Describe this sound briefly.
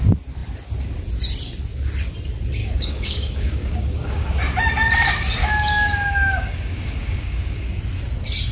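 Outdoor ambience: wind buffeting the microphone with a steady low rumble, and small birds chirping over and over.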